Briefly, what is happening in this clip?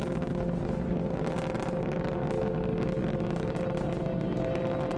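Antares rocket's first-stage engines heard from miles away during liftoff and ascent: a loud, continuous rumbling roar with crackle running through it.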